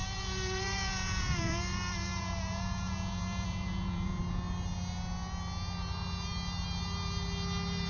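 Cox TD .010 glow engine on a small RC plane flying overhead: a thin, high-pitched buzz, wavering and dipping briefly in pitch about one and a half seconds in. The engine is down on power.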